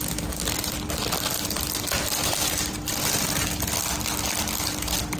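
Clear plastic jewellery packets crinkling and rustling as hands shuffle through a pile of them, with many small crackles throughout.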